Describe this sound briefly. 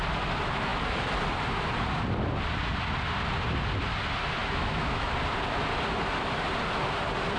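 Water rushing and a rider sliding down inside an enclosed water slide tube: a loud, steady rush of noise.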